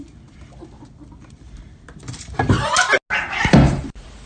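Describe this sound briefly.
A cat meowing loudly.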